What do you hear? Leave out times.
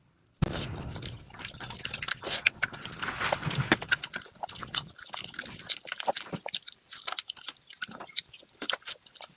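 Chewing and small wet mouth clicks of a person eating rice and greens, with light taps of chopsticks against a ceramic rice bowl.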